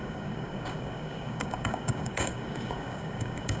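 Computer keyboard keys pressed: a scattered handful of sharp keystrokes in the second half, one clearly louder than the rest, over faint room noise.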